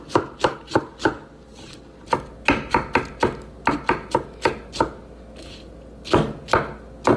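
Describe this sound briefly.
Knife chopping diced vegetables on a wooden cutting board: sharp knocks of the blade on the board in quick runs of several strokes.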